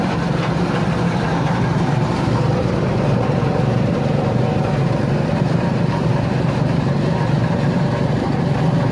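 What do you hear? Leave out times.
Small engine driving a coconut-husk grinding mill, running steadily under load as it shreds husk into coir fibre and cocopeat, with the engine noise and the mill's grinding blended into one continuous sound.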